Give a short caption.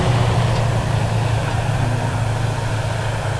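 Pickup truck driving on a dirt road: a steady, low engine rumble that slowly fades away.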